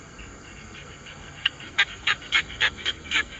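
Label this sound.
animal call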